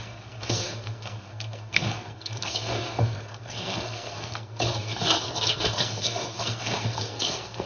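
Hands rubbing and turning moist semolina dough, worked with butter and oil, in a stainless steel bowl: irregular gritty rustling and scraping as the grains are rubbed between the fingers without kneading. A steady low hum runs underneath.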